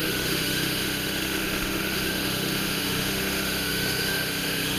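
A small engine running steadily at an even speed, a low hum that does not change.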